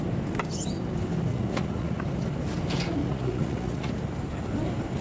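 KRL Commuter Line electric train, an ex-JR 205 series unit, approaching slowly on a curve: a steady low rumble with a few short clicks and squeaks scattered through it.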